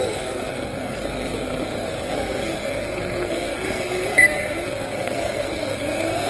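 Small two-stroke nitro engines of 1/8-scale RC buggies revving up and down as they race around the track, one getting louder near the end as it comes closer. A brief beep about four seconds in.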